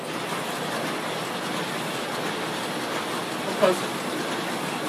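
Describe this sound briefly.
Heidelberg Quickmaster DI printing press giving three short, evenly spaced warning beeps.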